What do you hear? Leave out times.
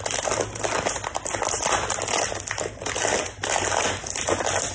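Plastic cookie wrapper crinkling and crackling irregularly as it is handled and torn open by hand.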